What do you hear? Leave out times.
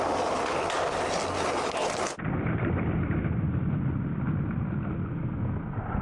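Skateboard wheels rolling on concrete.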